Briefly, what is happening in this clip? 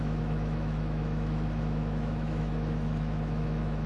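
Vehicle engine running steadily, an even low drone that does not change.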